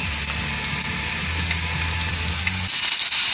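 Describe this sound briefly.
Food frying and sizzling in a hot pan, a steady hiss with small crackles.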